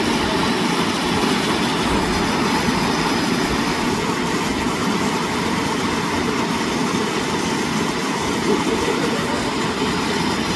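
Steady rush of a rocky mountain stream running over boulders and small cascades, a little quieter near the end.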